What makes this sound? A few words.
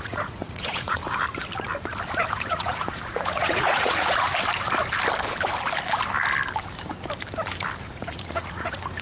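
duck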